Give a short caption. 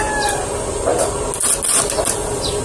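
Stick arc welding on a steel C-purlin.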